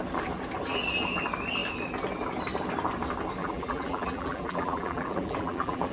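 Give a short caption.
Pot of pepper soup bubbling on a gas burner while a ladle scoops soup and pours it into a bowl, with many small bubbling ticks.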